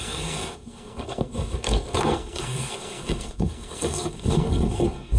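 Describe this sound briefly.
Cardboard shipping box being opened by hand: packing tape tearing, flaps pulled open and cardboard scraping, in a string of irregular rustles and rips.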